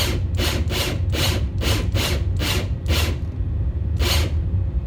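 Cordless drill twisting a doubled length of wire held taut with pliers, running in short, evenly spaced bursts about three a second. The bursts stop a little past the middle, and one more comes about a second later.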